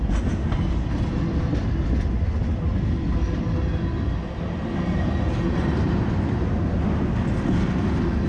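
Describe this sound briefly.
Freight train cars rolling past at close range: a steady rumble and clatter of steel wheels on the rails.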